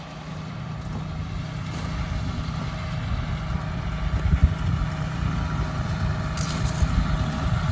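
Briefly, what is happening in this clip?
Tractor engine running steadily under load as it pulls a strip-till cultivator through the field, growing louder as it approaches.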